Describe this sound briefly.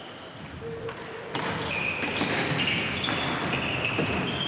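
Futsal play on a wooden gym floor.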